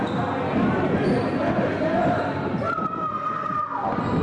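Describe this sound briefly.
Dodgeballs thrown, hitting players and bouncing on a wooden sports-hall floor in a rapid, irregular run of knocks, with players' voices in a large hall.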